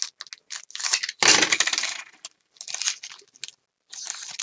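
Foil trading-card pack wrapper crinkling and crackling as the cards are pulled out by hand, in short irregular bursts with the loudest about one and a half seconds in.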